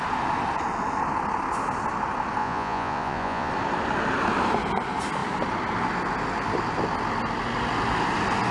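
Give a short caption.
Fire engine siren in wail mode, three cycles, each rising quickly and falling slowly, over the truck's engine.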